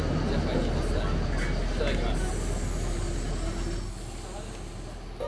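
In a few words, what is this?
bus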